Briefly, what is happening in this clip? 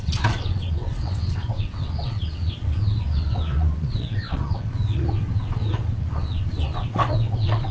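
Chickens clucking in the background, with many short, high, downward-sliding peeps, over a steady low hum.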